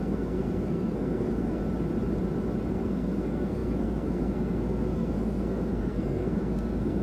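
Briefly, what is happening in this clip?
Boeing 737 passenger-cabin noise in flight: a steady, unchanging rush of airflow and jet engine noise, with a faint steady whine above it.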